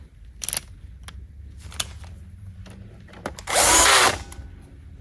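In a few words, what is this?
power screwdriver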